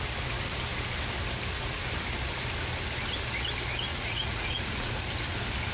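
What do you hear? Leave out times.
Steady rain falling on the trees, leaf litter and deck, with small birds chirping here and there through it, in brief flurries.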